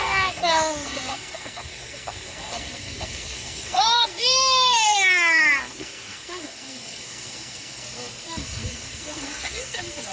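A young child's high-pitched voice calling out twice, each call rising and then falling in pitch, the second one longer, about three and a half seconds in.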